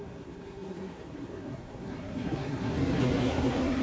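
An engine running with a steady hum that drops in pitch about one and a half seconds in, then grows louder.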